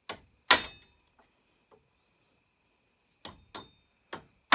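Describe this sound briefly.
Sharp metal-on-metal taps and knocks, irregular, about eighteen in all, some with a brief ring, as a screwdriver is worked into a chainsaw bar's groove to spread its pinched rails back open.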